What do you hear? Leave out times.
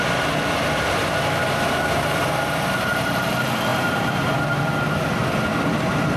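Diesel train running through a station.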